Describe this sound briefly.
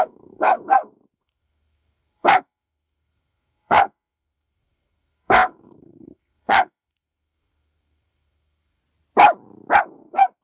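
Yorkshire terriers barking.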